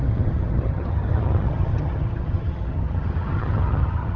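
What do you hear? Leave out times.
Outdoor city ambience.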